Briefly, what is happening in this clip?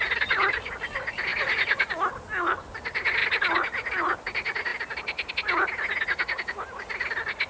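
A chorus of many frogs croaking in fast, rattling pulsed calls.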